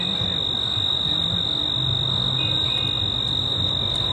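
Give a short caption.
Crickets trilling in one continuous high-pitched tone, with a faint low hum underneath.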